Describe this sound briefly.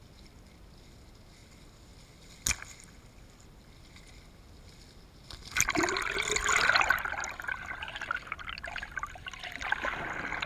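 Shallow beach surf rushing and splashing right at the microphone, which sits at the water's surface: two long surges of washing water.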